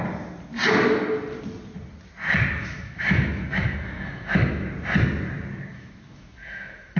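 Beatboxing: deep kick-drum-like thumps mixed with sharper, hissier hits, in an uneven rhythm with short gaps.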